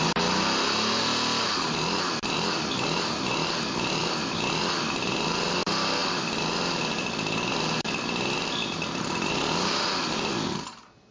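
A gas string trimmer engine runs steadily on its own with its clutch weights removed, after a hard-to-start carburetor has been got going. It stops suddenly about ten and a half seconds in.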